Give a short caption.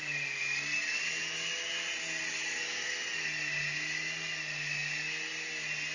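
Night Hunter mini RC helicopter in flight: its small electric motors and twin coaxial rotors give a steady high whine that rises and falls in pitch again and again.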